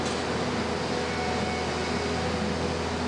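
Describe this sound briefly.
Mensch sand bedding truck running with its side conveyor belt going, throwing sand into freestalls.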